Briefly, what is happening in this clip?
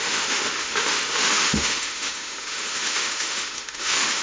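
Clear plastic shrink wrap crinkling and crackling as it is cut with scissors and pulled off a cardboard box, dense and irregular.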